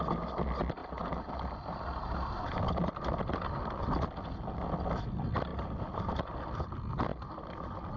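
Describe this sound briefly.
Mountain bike descending a dirt singletrack: knobby tyres rolling over dirt and dry leaves, with frequent clicks and knocks of the bike rattling over bumps, under a steady rumble of wind on the microphone.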